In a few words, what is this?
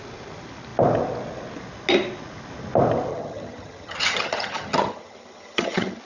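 worktable knocks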